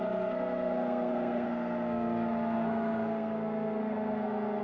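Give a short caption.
ACA Allertor 125 rotating electromechanical warning siren sounding loudly, its head turning. Its tone slides slowly down in pitch through the whole stretch as the siren begins to wind down.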